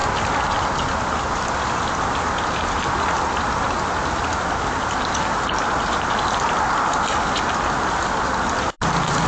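European badgers foraging and feeding in grass: faint scattered clicks and crackles of chewing and snuffling through the turf over a steady hiss. The sound drops out for an instant near the end.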